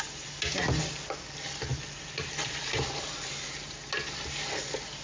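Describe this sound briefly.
Wooden spatula stirring chicken pieces through curry paste in a large aluminium pot, the meat frying with a steady sizzle. Irregular knocks and scrapes of the spatula against the pot.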